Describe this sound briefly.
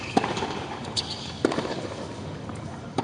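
Tennis rally on a hard court.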